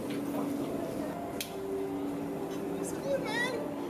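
People talking casually over a steady low hum, with a sharp click about one and a half seconds in.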